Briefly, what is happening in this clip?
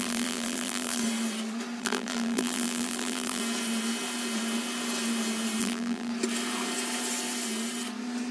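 Portable electric pressure washer running, its motor pump humming steadily while a water jet hisses against the washing machine's plastic tub.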